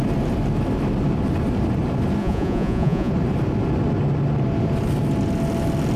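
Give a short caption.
Boeing 787-9's GEnx turbofan engines at takeoff thrust, heard from the passenger cabin as a loud, steady roar and rumble during the takeoff roll.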